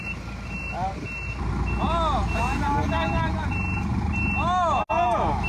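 Concrete mixer truck's reversing alarm beeping steadily, a little under two high beeps a second, over the low running of its engine while concrete is poured down its chute.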